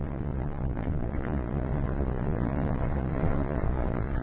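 Violent storm wind gusting and buffeting the microphone, with heavy rain in the din.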